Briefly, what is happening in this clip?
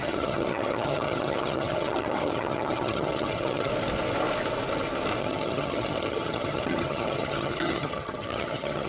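Food sizzling in a pan.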